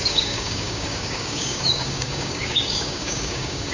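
Outdoor ambience: faint, short bird chirps now and then over a steady low hum and a constant high-pitched whine.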